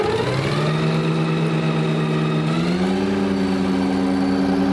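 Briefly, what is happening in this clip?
Engine of a Walker T27i riding mower, a Kohler EFI V-twin, running under way.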